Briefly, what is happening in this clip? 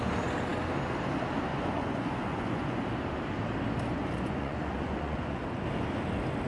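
Steady city traffic noise: cars and vans passing on a busy multi-lane road, engines and tyres in a continuous din, with the murmur of people on the street.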